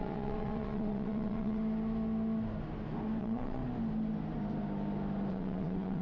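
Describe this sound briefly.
Touring 4 race car engine running hard on track, its pitch climbing slowly under load.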